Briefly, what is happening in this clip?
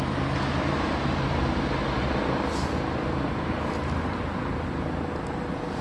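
Steady road traffic: a continuous rush of passing vehicles with a low engine hum that swells and fades.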